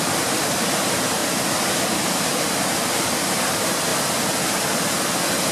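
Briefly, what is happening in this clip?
Waterfall in high flow pouring over a rock ledge into a plunge pool: a steady, even rush of falling water.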